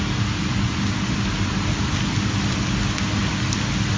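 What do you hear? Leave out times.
Steady kitchen hum and rush, with hot oil sizzling as pappadoms deep-fry in a pan.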